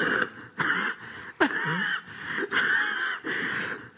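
A sick woman's labored, wheezing gasps and moans, six or seven in a row, each about half a second long.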